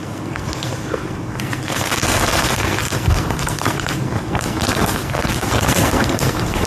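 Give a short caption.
Clear plastic packaging bag crinkling while a football jersey is handled in it and pulled out.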